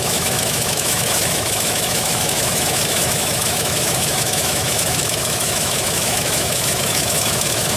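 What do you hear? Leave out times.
Pratt & Whitney R-2800 Double Wasp 18-cylinder radial aircraft engine running steadily with its propeller turning, a loud, even rumble.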